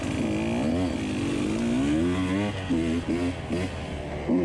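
Husqvarna TE 150 two-stroke dirt bike engine revving hard, its pitch rising and falling over and over with the throttle, with a few brief drops off the throttle.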